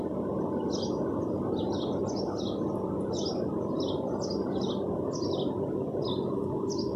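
A small bird chirping over and over, short high chirps about twice a second, over a steady low background noise.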